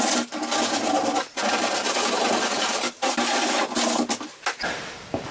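Sandpaper rubbed back and forth by hand over the freshly cut edge of a window opening in a fridge door's sheet-metal skin, smoothing it in a run of short strokes that stops about four and a half seconds in.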